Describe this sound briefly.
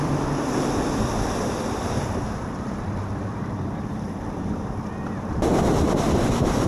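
Bass boat running at speed under outboard power.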